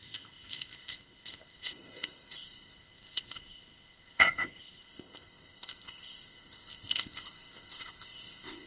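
A knife slitting and peeling the skins off green bananas: a string of short crisp snaps and cuts. About halfway through comes one much louder sharp click with a brief ring.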